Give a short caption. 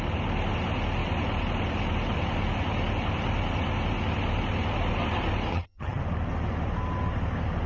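Steady low rumble of a large vehicle engine idling, with street noise.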